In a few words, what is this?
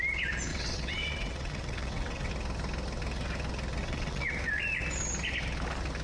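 bird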